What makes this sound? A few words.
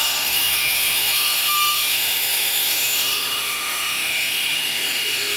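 power tool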